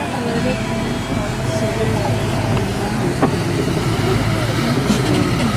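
A motor vehicle running steadily, with indistinct voices over the engine and road noise.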